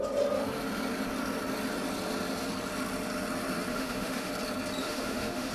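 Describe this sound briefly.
Bandsaw cutting through a block of red ironbark.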